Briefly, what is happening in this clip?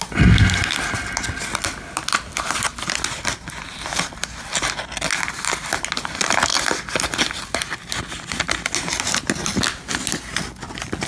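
A 1990 Fleer basketball card pack being torn open.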